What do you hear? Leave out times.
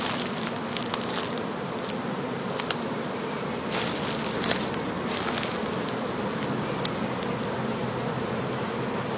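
A honeybee swarm buzzing as a steady, low hum.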